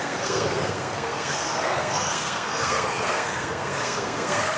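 Several electric RC off-road race cars of the modified (brushless motor) class running together in a large hall, their motors whining up and down in pitch as they accelerate and brake, over a steady haze of tyre and hall noise.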